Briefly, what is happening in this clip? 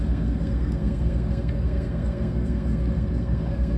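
Steady low hum and rumble.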